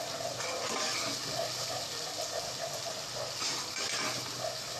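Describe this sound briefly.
Raw onion paste sizzling steadily as it fries in hot oil in a nonstick pot, in its first minutes of frying.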